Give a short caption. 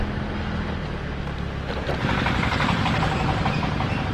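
Riding noise from a Yamaha Mio scooter on the move: a steady rumble of engine and wind.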